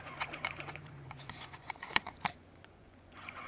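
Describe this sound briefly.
Round baitcasting reel being cranked to bring in a hooked blue catfish: two runs of rapid clicking from the reel.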